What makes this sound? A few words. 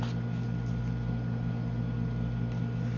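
hum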